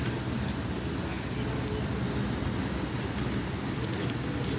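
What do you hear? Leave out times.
Outdoor ambience: a steady hiss of wind and distant murmur.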